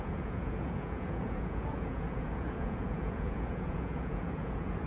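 Airbus A320 cabin noise in flight: the steady, even rush of airflow and jet engines heard from a window seat.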